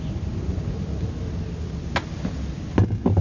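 A man drinks beer from a glass boot over a steady low hum. A loud sharp knock and a few clicks come about three seconds in, with a fainter click before and after.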